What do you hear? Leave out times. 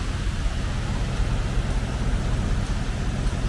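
Diesel truck engine running steadily, a low hum with a steady hiss over it.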